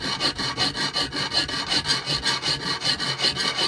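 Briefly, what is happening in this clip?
Hand file rasping on a workpiece in two long continuous bouts with short pauses between.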